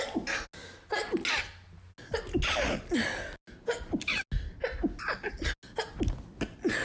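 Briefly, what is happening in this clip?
A woman sneezing again and again in quick succession, a dozen or more short, sudden sneezes one after another.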